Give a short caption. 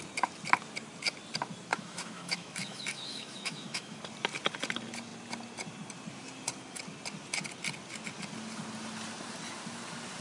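Cleaver chopping fresh chillies and garlic on a wooden chopping block: quick, irregular knocks of the blade on the wood.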